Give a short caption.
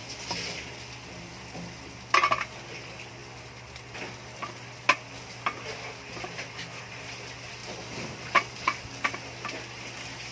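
Squid stir-fry being stirred in a metal wok over a gas flame.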